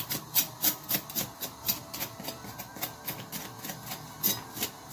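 Knife blade scraping the charred, blackened skin off fire-roasted eggplants: quick, irregular scratches, several a second, thicker in the first two seconds.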